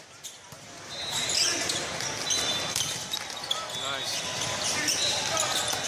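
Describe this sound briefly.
Indoor volleyball rally: sharp smacks of the ball being served, passed and hit, several times, over a steady din of voices in a large, echoing hall.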